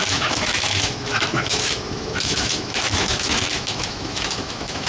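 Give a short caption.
A dog's claws clicking and scratching on a bamboo floor mat as it gets up and moves about.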